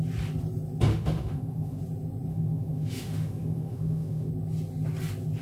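A kitchen cupboard and its contents being handled: a few scattered knocks and clicks, the loudest about a second in, over a steady low hum.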